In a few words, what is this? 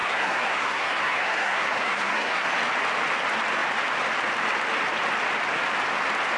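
audience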